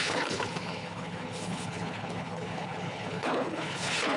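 Skis and aluminium ski poles knocking against a pickup truck's bed as they are loaded in, with two sharp clatters near the end, over a steady low hum.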